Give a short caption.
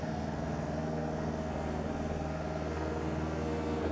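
Engine of a three-wheeled truck-mounted forklift running as it drives and turns, a steady low engine note.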